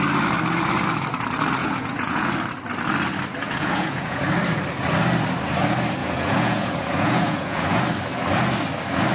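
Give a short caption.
Grave Digger monster truck's supercharged big-block V8 running loud with a rhythmic, pulsing idle.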